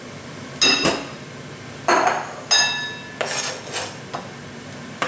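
Kitchen knife clinking against the cutting board and the rim of a bowl as diced dill pickles are scraped off the board into the bowl: a series of about seven sharp clinks, some ringing briefly.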